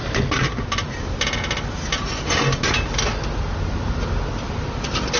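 Scattered sharp clicks and light metallic clinks from handling a homemade stainless-steel and brass helmet, the loudest right at the start, with a quick faint rattle about a second in and a few more knocks later.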